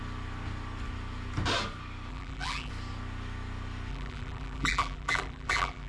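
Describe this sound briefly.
Ash log being rolled over on a bandsaw mill bed with a cant hook.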